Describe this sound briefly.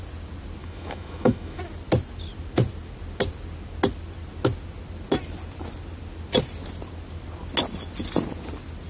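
Axe chopping into a felled tree trunk.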